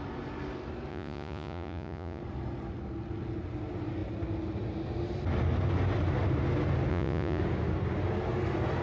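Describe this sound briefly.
A field of USRA stock cars running on a dirt oval, their V8 engines blaring together as the pack passes the grandstand.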